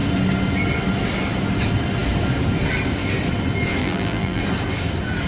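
A train running on the track: a steady rolling rumble of wheels on rail, with scattered clicks and brief high wheel squeals.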